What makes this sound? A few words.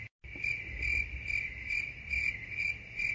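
insect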